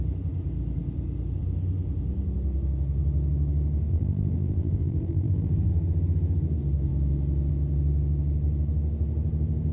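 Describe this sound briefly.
Mercedes-Benz Citaro O530 bus diesel engine heard from inside the cabin, pulling hard under acceleration. Its pitch steps as the ZF automatic gearbox changes gear, and a faint high whine rises alongside.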